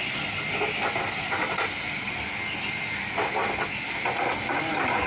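Steady hiss of cooking on a row of portable gas stoves, with spatulas clinking and scraping against the pans, more often in the second half.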